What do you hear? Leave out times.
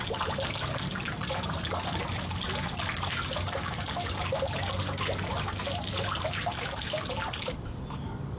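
Fountain water splashing and trickling into a tiled basin.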